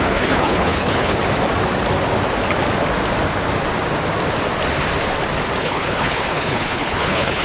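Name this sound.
rushing water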